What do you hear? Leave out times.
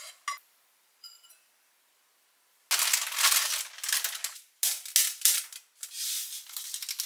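A series of kitchen food-prep sounds.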